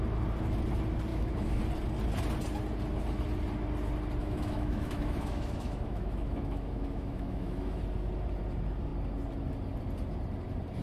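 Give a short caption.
Scania OmniCity bus's diesel engine running as the bus drives along, heard from inside the saloon.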